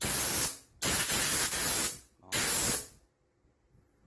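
A 3M cast-aluminium air blow gun firing blasts of compressed air: three loud hissing bursts, the middle one the longest, then it stops about three seconds in. It is blowing very hard.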